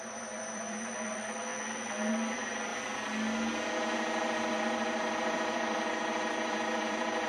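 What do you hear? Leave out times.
Bridgeport milling machine's original three-phase motor, fed by a variable frequency drive, spinning up the spindle through a poly-V belt.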